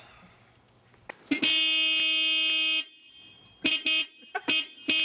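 Car horn honking: one long steady blast lasting about a second and a half, then a run of short honks near the end.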